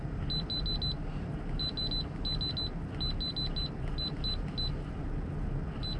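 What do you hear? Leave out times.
Control panel of a Change Moore 12 V portable fridge beeping with each button press as the temperature setting is stepped. The beeps are short and high, singly and in quick runs, over a low steady hum.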